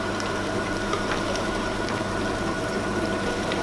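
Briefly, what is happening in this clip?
Electric meat grinder running steadily as it grinds meat, a constant motor hum with a grinding texture.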